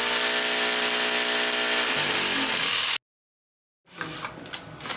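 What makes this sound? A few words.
power drill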